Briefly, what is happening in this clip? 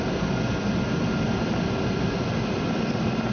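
Steady cabin noise inside a Boeing 717-200 on final approach: its two rear-mounted Rolls-Royce BR715 turbofans and the rushing airflow give a constant rumble with a steady whine over it.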